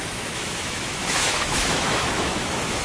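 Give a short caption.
Thunderstorm ambience.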